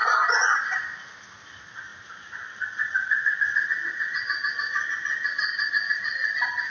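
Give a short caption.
Chukar partridges calling, a rapid run of repeated chuck notes.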